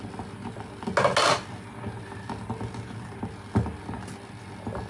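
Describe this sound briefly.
Kitchen crockery and cutlery being handled: scattered light clinks and knocks.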